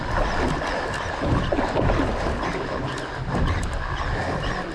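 An overhead fishing reel being cranked to wind up a hooked fish, with wind buffeting the microphone and scattered light ticks throughout.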